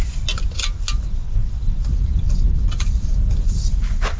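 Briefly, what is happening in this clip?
Light knocks and clicks of camp cookware being handled.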